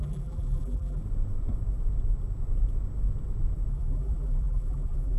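Car driving along a road, heard from inside the cabin: a steady low rumble of tyre and engine noise.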